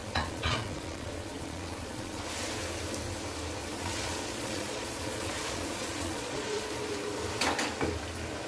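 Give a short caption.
Tomato and onion sauce sizzling in oil in a nonstick pan while a wooden spoon stirs it.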